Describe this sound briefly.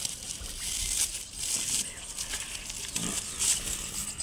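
Rope rustling and scraping as a hand knots it around a wooden post.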